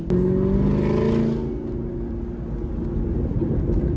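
Supercharged 6.2-litre V8 of a 2019 Camaro ZL1 1LE with a Corsa Extreme cat-back exhaust, heard from inside the cabin under acceleration. A moment in, the pitch drops at a sharp click, as on an upshift of the manual gearbox. The note then climbs again for about a second before falling back to a lower, steady drone.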